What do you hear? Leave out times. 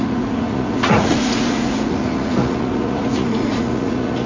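A squeegee stroke across a screen on a manual screen-printing press ends in a sharp clack.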